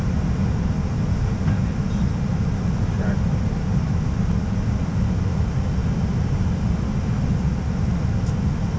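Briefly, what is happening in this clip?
Steady low rumble of airflow and engine noise inside an Airbus A320 cockpit in flight, unchanging throughout.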